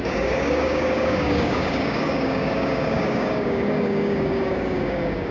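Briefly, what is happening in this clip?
Solaris Urbino 15 city bus heard from inside.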